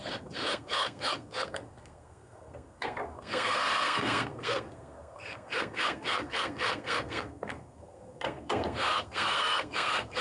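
Cordless drill-driver driving screws into the lid of a plastic electrical box: two short runs of the motor, each with a rising whine, between series of sharp clicks at about four a second.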